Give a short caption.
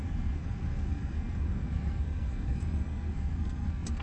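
Steady, loud low rumble of air-handling and equipment-cooling noise in a powered airliner cockpit.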